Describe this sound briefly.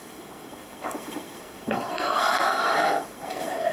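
A person drinking water from a glass, faintly: small clicky sips and swallows.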